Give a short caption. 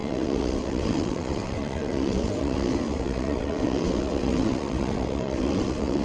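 Empty autorack freight cars rolling past close by: a steady rumble of steel wheels on the rails, with faint clicks recurring as wheels pass over rail joints.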